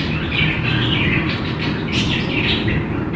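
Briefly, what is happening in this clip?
An African grey parrot cracking sunflower seeds and rummaging through a ceramic bowl of seed mix with its beak: irregular sharp cracks and clicks of husks.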